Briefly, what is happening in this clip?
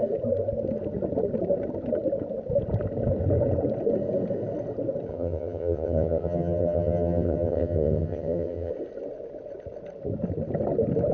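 Scuba breathing underwater.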